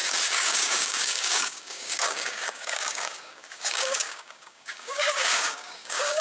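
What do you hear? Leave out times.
Aluminium foil being unwrapped and crinkled by hand.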